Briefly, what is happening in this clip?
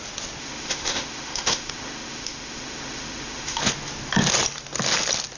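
Plastic bag liner and wrapper rubbish crinkling and rustling in short, irregular bursts as rubbish is handled in a plastic bucket, with a few light clicks and knocks.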